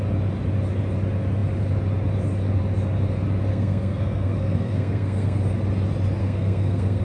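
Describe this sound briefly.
Steady low mechanical hum that holds unchanged throughout, with faint light ticks now and then.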